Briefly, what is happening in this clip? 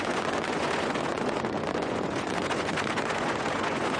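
Loud, steady rushing of wind and road noise from a vehicle driving at highway speed, with wind buffeting the microphone.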